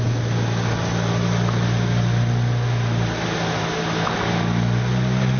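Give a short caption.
Outboard motor of a coaching launch running at a steady pitch.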